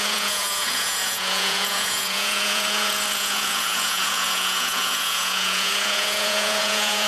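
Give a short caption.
Electric angle grinder running under load, grinding into galvanized steel harrow parts. The motor hum sags and recovers in pitch as the disc is pressed into the metal over a steady grinding hiss.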